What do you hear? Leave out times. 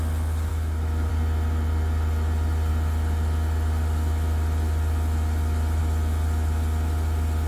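Klein toy Hoover Alpina cylinder vacuum cleaner's small motor running steadily with a loud hum and whine while the floor nozzle sucks up polystyrene foam balls.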